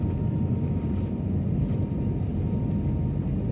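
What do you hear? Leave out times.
Steady low rumble of a jet airliner heard from inside the cabin as it taxis: engine noise and wheel rumble, with a faint steady whine above it.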